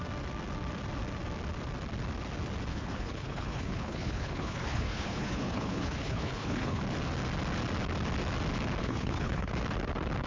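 Starship prototype's Raptor rocket engines firing during the landing burn: a dense, steady rumbling rush of exhaust that grows slowly louder toward touchdown.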